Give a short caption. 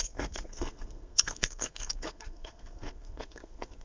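Close-miked eating: a person biting into and chewing soft, sauce-glazed food, with wet smacking mouth sounds and a few louder bites.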